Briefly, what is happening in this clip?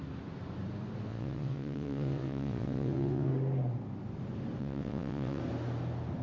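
Traffic and road noise from a car driving on city streets: a steady rush of tyres and engines with vehicles passing.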